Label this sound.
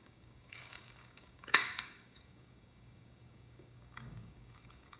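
plastic container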